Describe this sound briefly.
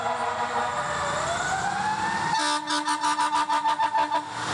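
Fire trucks rolling out of the station, their diesel engines running.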